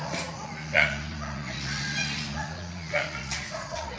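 A few short, sharp animal yelps, two near the start and two near the end, over a steady low hum.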